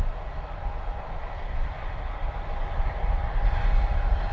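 Jet airliner engines running: a steady noise over a heavy low rumble, with a thin steady whine, growing a little louder toward the end.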